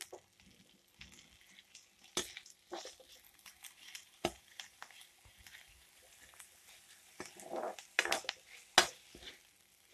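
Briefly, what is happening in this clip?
Chopped onions and green chillies frying in mustard oil in a kadai, with a faint sizzle and the clicks and scrapes of a metal spoon stirring against the pan.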